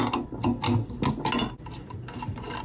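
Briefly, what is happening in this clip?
Metal clicks and taps of a wrench and a steel bolt being worked on a turbocharger housing and its bracket.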